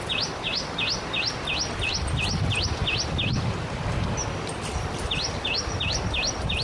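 A bird calling a fast series of short, sharp, high notes, about three a second, in two runs, the second starting about five seconds in.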